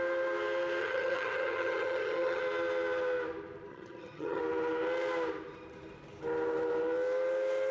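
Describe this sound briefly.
Baldwin 0-6-0 switcher #3's steam whistle, sounding several notes at once, blows the grade-crossing signal: long, long, short, long.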